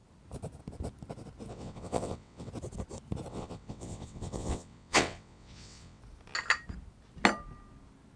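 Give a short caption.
Ballpoint pen scratching on notebook paper in quick, uneven strokes.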